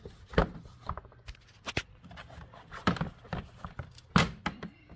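Plastic engine cover being pulled up off its mounting pegs: a handful of sharp plastic clacks and knocks, four of them loud and spaced about a second apart.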